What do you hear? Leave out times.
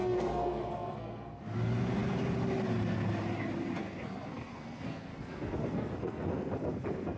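Road traffic passing close.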